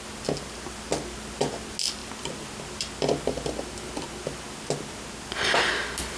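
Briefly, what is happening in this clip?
Scattered small clicks and ticks of metal tweezers picking up lock pins and springs from a plastic pin tray.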